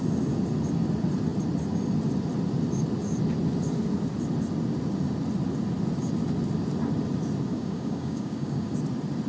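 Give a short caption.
Steady cabin roar inside an Airbus A320 on approach, with the flaps out: engine and airflow noise heard from a seat over the wing.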